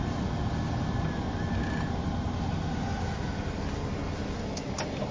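The power-folding side mirrors of a 2020 Perodua Aruz whir briefly as their electric motors fold them in. Under them is a steady low hum in the car's cabin, and two light clicks come near the end.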